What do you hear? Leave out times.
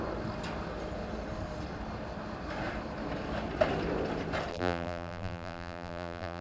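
Scrapyard demolition of a railway locomotive: excavators' diesel engines running while their grapples tear at the metal body.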